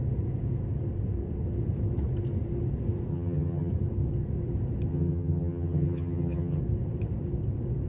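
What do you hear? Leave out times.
Steady road noise of a vehicle cruising on a highway, heard from inside the cab: a low rumble of engine and tyres with a steady hum.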